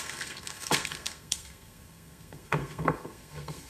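Plastic sausage packet crinkling as thin kabanosy are pulled out of it, with a few light taps and clicks as the sausages are laid on a wooden cutting board.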